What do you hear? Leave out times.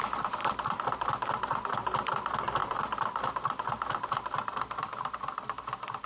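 Homemade Stirling engine running on leftover heat with its flame out, its crank turning steadily with a rapid, even ticking. The thin brass-wire displacer rod is rubbing, which the owner puts down to the rod wearing and getting bumps and ridges.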